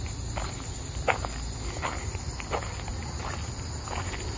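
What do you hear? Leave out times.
Footsteps crunching at walking pace on a sandy path, over a steady high drone of insects.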